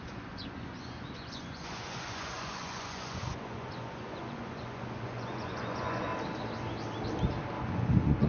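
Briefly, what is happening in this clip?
Outdoor ambience.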